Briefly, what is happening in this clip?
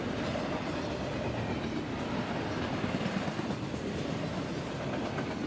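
Double-stack intermodal train passing at speed: a steady rumble of steel wheels on rail from the loaded well cars, with occasional wheel clicks over rail joints.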